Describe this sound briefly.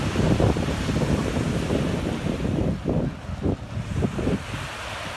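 Surf washing onto a beach, with wind buffeting the microphone in gusts.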